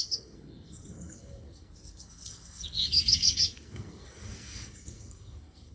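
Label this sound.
bird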